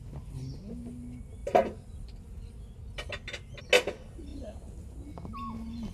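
Several sharp knocks and clicks from handling the wooden beehive and its frames, loudest about one and a half and three and a half seconds in. Between them come two short, steady low buzzes of honeybees flying close by.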